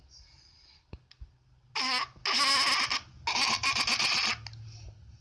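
A person laughing or squealing loudly in three breathy bursts, between about one and a half and four and a half seconds in.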